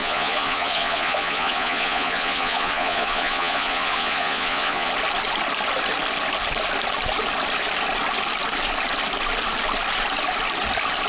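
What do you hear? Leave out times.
Small stream flowing: a steady, even rush of running water that does not change.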